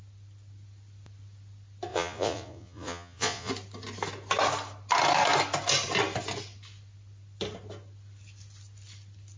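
A small printed tin box being handled and opened: a run of clicks and metallic rattles that builds to a clattering burst in the middle, then one last click, over a steady low hum.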